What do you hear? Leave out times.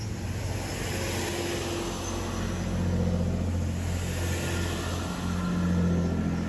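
A Great Western Railway Class 800 bi-mode train runs on its diesel engines as it draws into the platform, with a Class 166 diesel unit passing on the other line.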